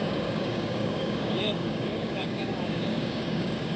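Boeing 777-300ER's GE90 turbofan engines running at taxi power: a steady, loud rush.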